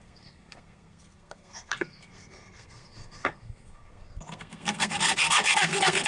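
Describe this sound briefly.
Traditional wooden frame saw cutting hardwood by hand in quick back-and-forth strokes, in two long runs with a short break between.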